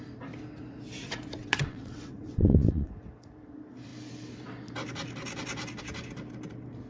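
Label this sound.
scratch-off ticket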